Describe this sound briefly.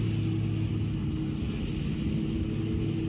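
Steady low mechanical hum, like a motor or engine running: one held low tone with its overtones, unchanging in pitch and level.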